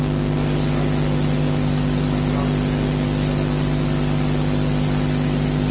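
Steady electrical hum with an even hiss over it: the recording's background noise in a pause with no speech.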